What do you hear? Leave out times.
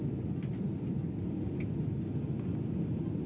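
Steady in-flight drone inside the cabin of an Airbus A320-family airliner: jet engine and airflow noise heard at a window seat.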